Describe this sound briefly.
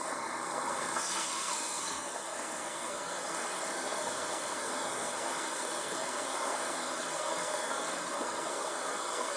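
Vacuum cleaner running steadily, its suction rushing at a hose opening set into a cardboard box.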